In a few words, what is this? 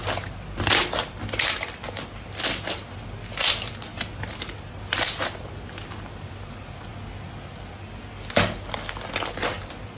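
slime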